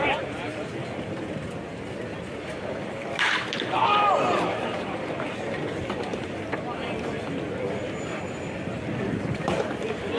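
Ballfield ambience during a baseball game: steady outdoor background with a sharp knock about three and a half seconds in, followed by a short shouted call, and another brief click near the end.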